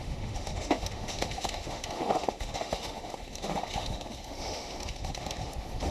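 Mountain bike descending a rough dirt trail, heard from a camera mounted on the rider: tyres rumbling over dirt, roots and rocks, with the bike rattling and knocking over the bumps.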